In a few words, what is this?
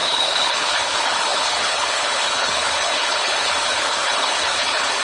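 belt sander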